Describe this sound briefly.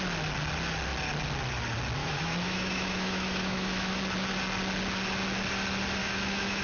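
The twin 100cc two-stroke engines of a B-Stock enduro laydown kart running hard at high revs, loud and close.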